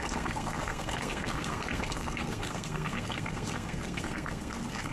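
Snapper curry simmering in a pan on a lowered flame, bubbling steadily with many small pops.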